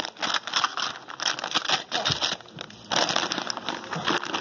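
Shiny foil Christmas wrapping paper crinkling and being torn open by hand, in irregular crackles with a short lull a little past two seconds in.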